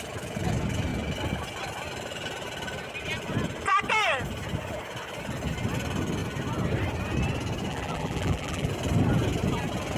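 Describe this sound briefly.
Wind rumbling on the microphone over indistinct crowd voices out in the open.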